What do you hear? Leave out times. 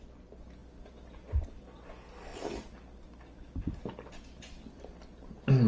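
Eating sounds: chewing instant noodles, with small clicks of cutlery and dishes.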